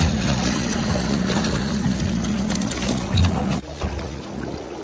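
Boat's outboard motor running with a steady hum over wind and water noise, with a low thump about three and a half seconds in. The hum cuts off abruptly near the end, leaving wind and water against the hull.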